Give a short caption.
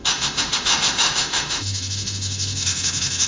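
A power drill spins a cotton buffing wheel against a small metal toy part to polish it: a steady motor whine with a hiss of the wheel.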